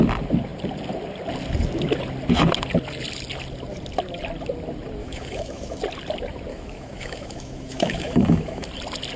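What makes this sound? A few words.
canoe paddle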